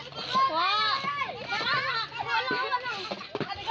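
Several children shouting and calling out at once, high voices overlapping one another.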